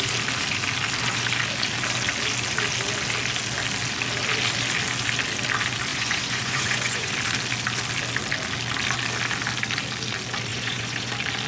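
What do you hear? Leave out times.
Chicken drumsticks deep-frying in hot oil in a cast iron pan.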